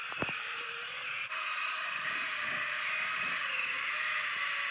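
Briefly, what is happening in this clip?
Porter-Cable belt sander running, its belt sanding the edge of a plywood piece with a steady whine.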